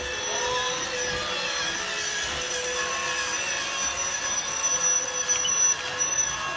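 Toy Christmas train set's small electric motor whirring and its wheels running on the track as the locomotive and cars pass close by. The sound is steady and a little louder about five to six seconds in.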